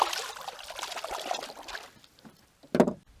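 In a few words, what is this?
fish splash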